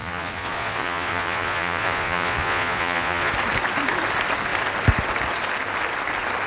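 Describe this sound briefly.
Audience applauding.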